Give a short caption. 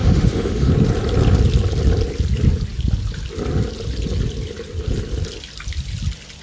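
Wind gusting on the microphone.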